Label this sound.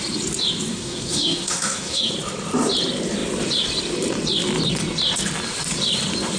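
soil, bird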